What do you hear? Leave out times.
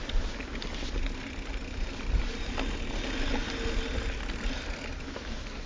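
Mountain bike riding along a dirt singletrack: a steady rumble of tyres on the trail.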